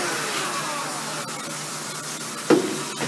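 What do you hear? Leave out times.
Vacuum cleaner running, sucking lint out of a dryer vent duct at the wall opening.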